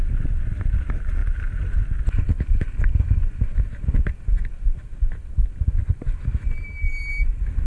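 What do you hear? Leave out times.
Wind buffeting the microphone of a camera riding along on a bicycle, with steady road rumble and scattered clicks and rattles from bumps.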